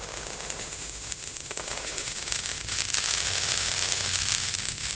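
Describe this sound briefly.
Rally car intercom feed with the voices gone: steady hiss and crackle with a thin high whine that wanders up and down in pitch.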